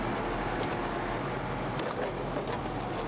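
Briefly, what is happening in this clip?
Diesel engine and hydraulics of a forestry log-loading crane with a grapple, running steadily under work.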